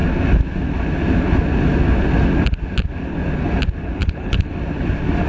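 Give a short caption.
Wind rushing over a handlebar-mounted GoPro's microphone as a road bike descends at about 45 mph, a heavy steady rumble with frequent sharp knocks as the bike rolls over cracks in the pavement.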